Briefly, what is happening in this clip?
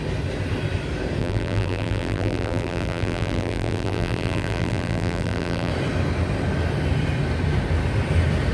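Double-stack intermodal freight train rolling past: a steady rumble of steel wheels on rail with clickety-clack as the well-car trucks cross rail joints.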